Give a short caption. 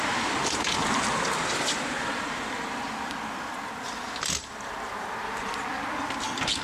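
The latch and door of a motorhome's exterior storage bay being worked.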